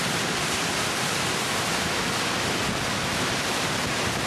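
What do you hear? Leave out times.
Hurricane-force wind and driving rain: a loud, steady roar of wind and rain.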